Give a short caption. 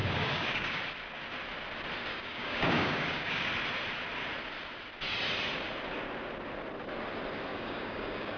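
Drop hammer forging a red-hot blank into a jet-engine compressor wheel disc: heavy blows, each starting sharply and dying away slowly.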